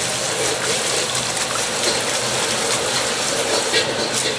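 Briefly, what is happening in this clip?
Noodles stirred with a wooden stick in a large pot of boiling water over a steady kitchen roar.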